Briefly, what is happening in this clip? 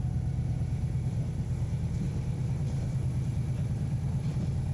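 Diesel engine of a KiHa 48 railcar heard from inside the passenger cabin, running with a strong, steady low drone.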